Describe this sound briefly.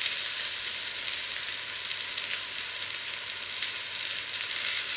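A piece of raw meat searing in a hot black steel pan, sizzling steadily with small crackles from the spitting fat.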